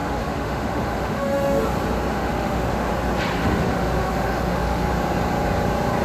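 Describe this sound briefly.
R160 subway train standing at the platform with a steady hum from its equipment.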